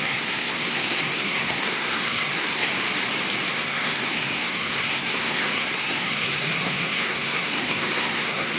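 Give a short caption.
Steady, even rush of water falling and spattering onto a koi pond's surface.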